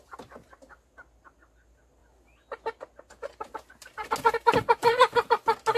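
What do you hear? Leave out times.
A chicken clucking faintly.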